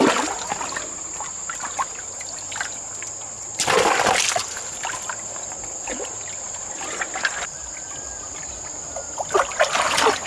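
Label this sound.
water splash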